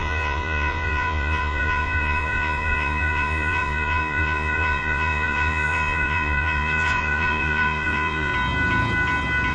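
Railroad crossing warning bell ringing steadily in quick repeated strokes while the gates are down, with the low rumble of the passing Amtrak train underneath.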